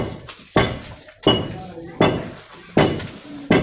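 Metal clinks at a steady rhythm, one sharp strike about every three-quarters of a second, each ringing briefly before fading.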